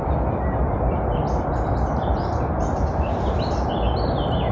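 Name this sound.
birds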